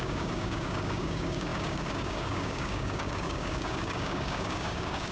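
Steady rain ambience: an even low rumble with a few faint drop ticks.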